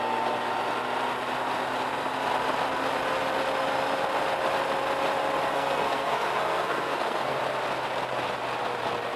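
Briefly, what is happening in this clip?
Suzuki Bandit 1250's inline-four engine running at a steady cruise under a heavy rush of wind and road noise. The engine tone drifts gently down and back up as the speed changes through the curves.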